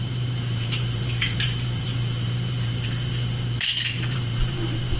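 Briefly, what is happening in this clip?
Eggs being cracked into a bowl of ground meat, their shells tossed into a sink.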